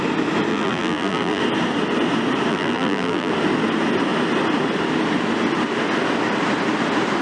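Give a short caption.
New York City Subway R160 train pulling out of an underground station: a steady loud rumble and hiss of wheels on rail.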